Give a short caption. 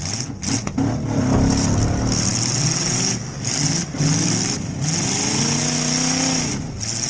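Demolition derby car's engine revving up and dropping back over and over as it is driven hard, heard from inside the gutted cabin. A loud high hiss runs over it, broken by short gaps.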